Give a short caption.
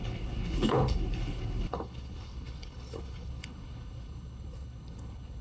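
Kitchen handling noises.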